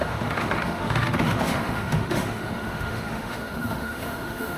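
Romulus-type miniature steam locomotive running with its passenger train, the wheels clicking over the rail joints, with a steady thin high whine.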